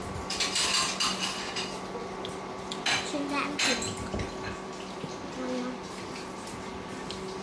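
Thin metal spoon clinking and scraping against small stainless steel bowls as scrambled egg is scooped out, with a few sharp, ringing clinks about a second in and two louder ones around three and four seconds in.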